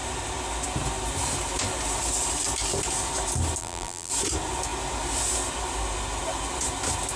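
Handling noises: scattered light clicks, small knocks and rustles as a USB cable is plugged into the side of a laptop and a mini quadcopter is set on the desk, with a soft knock about three seconds in. Light keyboard taps near the end, over a faint steady hum.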